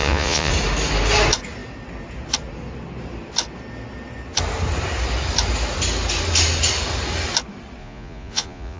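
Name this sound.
clock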